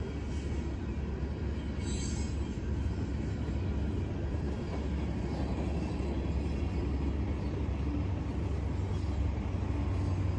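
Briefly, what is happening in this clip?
Union Pacific covered hopper cars rolling steadily past, a continuous rumble of steel wheels on rail.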